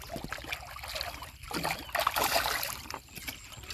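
A hooked carp thrashing and splashing at the water's surface as it is pulled in to the bank, loudest about two seconds in.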